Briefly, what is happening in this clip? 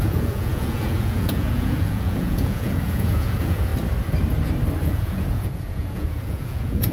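Steady low rumble of street traffic, with a few sharp knocks of a cleaver striking a wooden chopping block while slicing grilled sausage.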